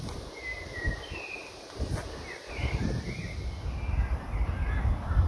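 Birds giving a scattered run of short calls over a low outdoor rumble.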